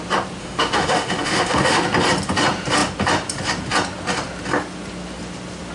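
Metal scraping and rubbing in a run of short, uneven strokes as a red-painted muffler is worked onto a pocket bike's exhaust. The strokes stop about four and a half seconds in.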